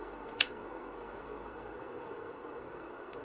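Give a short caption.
Handling of a small USB-rechargeable lighter and fidget-spinner gadget.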